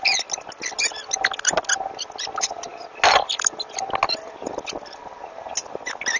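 Light clicks and clinks of a hand-held angle grinder being handled, with one sharper click about three seconds in, over quick, high chirping squeaks several times a second.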